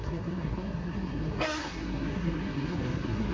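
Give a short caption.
Malaxa diesel railcar pulling away, heard from its window.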